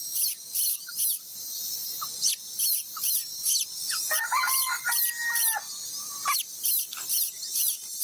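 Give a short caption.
Nestlings begging at the nest.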